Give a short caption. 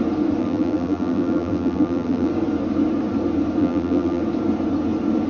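A steady low hum, unchanging throughout.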